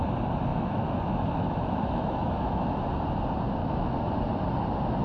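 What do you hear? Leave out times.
Surf washing in and out around concrete pier pilings: a steady, unbroken rush of water with a deep rumble underneath.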